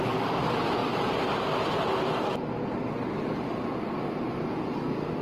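Coffee processing machinery (depulper and screw conveyor) running, a loud, steady mechanical din with a constant low hum. About two seconds in it drops suddenly to a quieter, duller rumble.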